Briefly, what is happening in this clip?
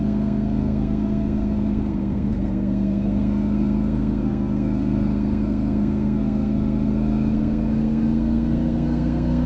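Triumph Tiger 900 Rally Pro's three-cylinder engine pulling the bike along.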